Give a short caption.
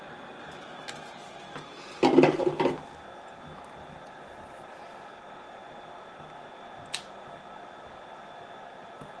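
Mini hot-air heat gun running with a steady fan hum while it preheats the adhesive under the phone's sub-board.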